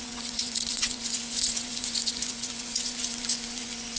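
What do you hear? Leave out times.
Small scissors snipping through a sheet of paper, with the paper rustling as it is handled: faint, crisp, irregular snips and crinkles over a steady low electrical hum.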